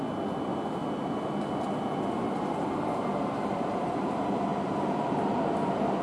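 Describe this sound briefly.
E5-series shinkansen running along the station platform: steady rail and running noise with a faint electric motor whine, growing slowly louder.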